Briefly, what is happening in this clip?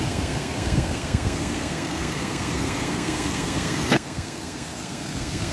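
Steady rush of a waterfall tumbling into a rocky pool, with wind buffeting the microphone.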